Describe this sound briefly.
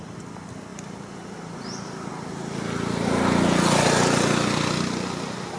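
A motor vehicle driving past off-camera.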